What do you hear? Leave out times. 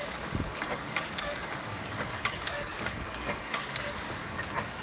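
Spoke-nipple forming machine running: a steady mechanical clatter of rapid, closely spaced clicks and knocks.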